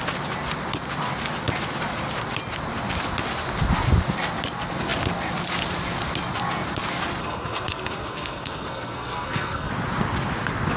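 Soccer ball being struck and caught in a goalkeeping drill: a series of sharp thuds of ball on boot and gloves, roughly one a second, over steady outdoor noise.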